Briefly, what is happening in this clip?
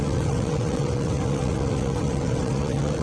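Light aircraft's piston engine and propeller droning steadily in cruise, heard from inside the cabin, with a low hum under a steady mid-pitched tone and rushing air.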